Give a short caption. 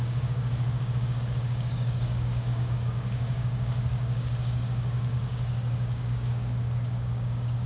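Water sprinkling from the rose of a metal watering can onto leafy garden plants, over a steady low machine hum that is the loudest sound throughout.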